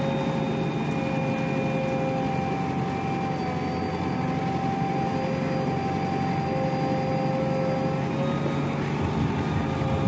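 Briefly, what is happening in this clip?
JCB 3DX backhoe loader's diesel engine running steadily while the backhoe arm works the garbage heap, its pitch wavering slightly with the load.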